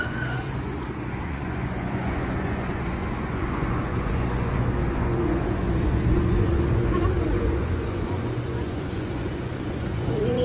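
A car on the road, its engine and tyres making a steady low rumble, with faint voices in the background.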